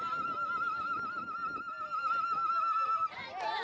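A woman ululating: one long, high warbling trill held on a single pitch for about three seconds, then breaking off into the chatter of other voices.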